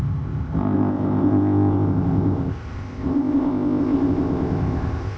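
Dodge Charger Scat Pack's 392 (6.4-litre HEMI V8) engine under hard acceleration, heard from inside the cabin. The engine note climbs in pitch, drops as the transmission upshifts about two and a half seconds in, climbs again, and drops at the next upshift near the end.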